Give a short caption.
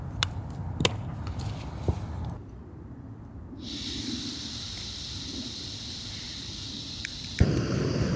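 Scattered light clinks and taps of cookware.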